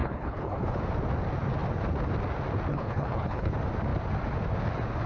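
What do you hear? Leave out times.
Motorcycles running with wind rushing over an onboard microphone, in several riding clips that cut abruptly from one to the next.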